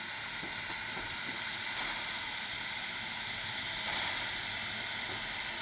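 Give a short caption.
Steam motor coach No. 1, the 'Coffee Pot', running along the line: a steady mechanical running sound with several held tones, slowly growing louder as it comes nearer.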